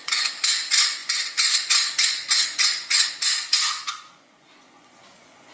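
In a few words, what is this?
dough press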